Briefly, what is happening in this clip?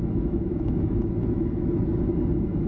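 Steady cabin noise inside a Boeing 737 taxiing: a low rumble from the engines at idle and the rolling airframe, with a faint steady whine on top and no change in level.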